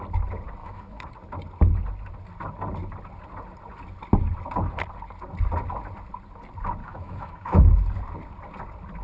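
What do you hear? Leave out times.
Canoe being paddled through choppy lake water.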